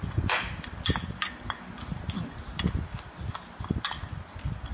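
Metal spoon clinking and scraping against a ceramic bowl while tossing a dry, crumbly mix of dried fish floss, sugar and fried shallots. The taps come irregularly, several a second.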